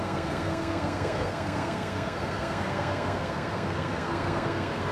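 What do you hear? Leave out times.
Doosan DX225LCA crawler excavator's diesel engine running steadily under working load, with a low rumble and steady machine tones that step up and down in pitch as the boom and bucket move.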